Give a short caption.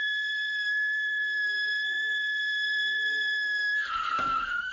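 A single long high-pitched held tone.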